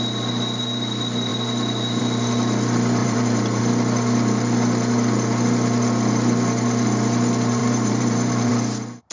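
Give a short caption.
12-inch Atlas lathe running, its drive humming steadily with a fast even pulsing, while a boring bar takes a single pass to final size inside an interrupted bore in the spinning part.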